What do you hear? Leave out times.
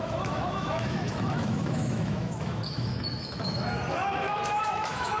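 A basketball bouncing and dribbling on a hardwood gym floor during play, with sharp knocks throughout. Players' and coaches' voices call out across the court, echoing in a large gym.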